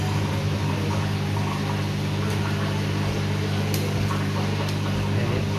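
A steady low hum with an even hiss over it, and a couple of faint ticks.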